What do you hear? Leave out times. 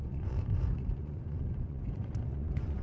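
Road noise inside a moving car.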